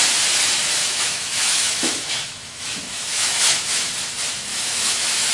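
Thin clear plastic wrapping being pulled off a microwave and bunched up by hand, a crinkling rustle that comes in uneven bouts.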